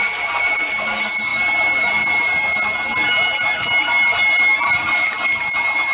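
Handheld rotary tool running at full speed with a steady high-pitched whine, its small bit held against a piece of white PVC and grinding into it.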